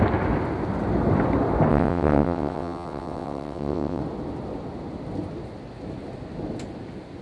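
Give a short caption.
Thunder over steady rain.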